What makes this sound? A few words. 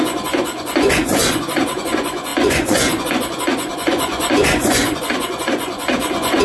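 hit-and-miss engine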